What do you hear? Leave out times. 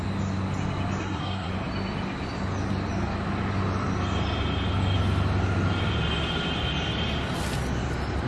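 Steady low rumble of road traffic.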